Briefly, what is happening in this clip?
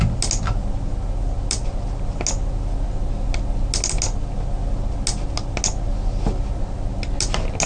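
Computer keyboard typing.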